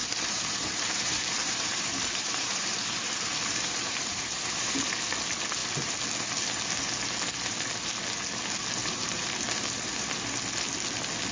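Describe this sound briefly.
Shrimp, onion, tomato and green chilies frying in hot oil in a pan: a steady sizzle with fine crackling.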